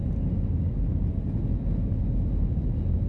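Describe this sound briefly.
Cabin noise of an Airbus A320-family airliner on its takeoff roll, heard from a seat over the wing: the jet engines at takeoff power and the runway rumble make a loud, steady low roar with a faint hum above it.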